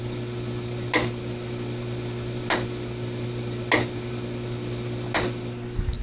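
Four sharp clicks about a second and a half apart, from controls on a CB radio being worked, over a steady low hum.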